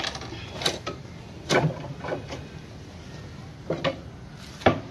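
Knocks and rattles from a wooden-framed wire-mesh cage being handled at its door, about five separate clunks a second or so apart.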